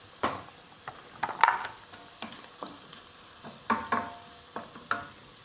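Wooden spoon knocking and scraping around a stainless steel pan as chopped garlic, green chilli and ginger are stirred into frying onions, with a faint sizzle underneath. About a dozen irregular knocks, the last few leaving the pan ringing briefly.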